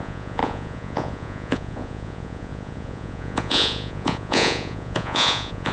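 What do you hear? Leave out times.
Small magnetic balls clicking and snapping together as they are handled, in a string of sharp, irregular clicks.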